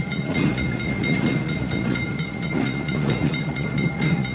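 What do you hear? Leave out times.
Railroad grade-crossing signal bell ringing steadily with a fast, even beat. A trolley car approaches.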